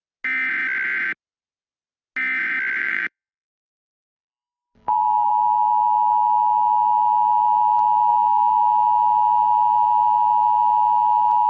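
Emergency Alert System tornado warning tones: the last two of the three SAME header data bursts, each about a second long and a second apart, which encode the alert for receiving stations. After a short gap comes the EAS two-tone attention signal, a steady dual tone held for about eight seconds that cuts off suddenly, announcing that an emergency message follows.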